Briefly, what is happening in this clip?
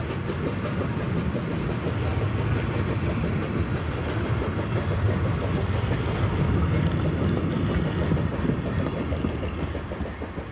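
Steam-hauled passenger train pulling out: the exhaust beats of steam locomotive 464.202 with hissing steam.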